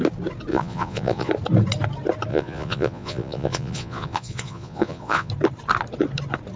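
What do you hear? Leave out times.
Close-miked crunching and chewing of crushed white slate pencil: a dense run of sharp, irregular cracks and crackles.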